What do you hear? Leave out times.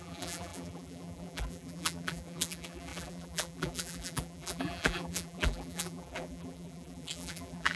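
Cardstock layers being pressed together and handled by hand: faint scattered clicks and papery crinkles.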